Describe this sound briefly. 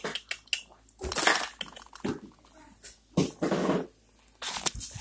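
Handling noise from a camera being picked up and moved: irregular knocks and clicks with two longer rustling bursts.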